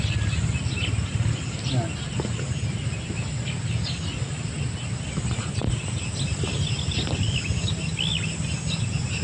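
Open-field ambience: birds chirping in short calls and insects trilling steadily, over a low steady rumble. One sharp click, about five and a half seconds in, is the loudest sound.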